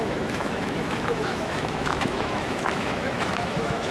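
Outdoor ambience of indistinct distant voices over a steady background hiss, with a few faint clicks and one short sharp tick about three seconds in.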